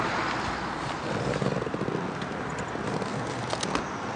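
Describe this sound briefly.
Steady outdoor traffic noise through the open passenger door of a 2004 Cadillac CTS-V.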